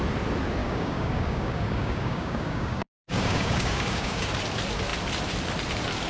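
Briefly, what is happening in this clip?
Small waterfall splashing onto rock and into a shallow pool: a steady rushing hiss.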